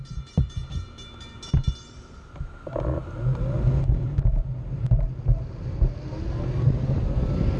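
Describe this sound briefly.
Onewheel electric skateboard riding along a concrete sidewalk: the single hub-motor wheel rumbles over the pavement, with a whine that rises and falls in pitch as speed changes.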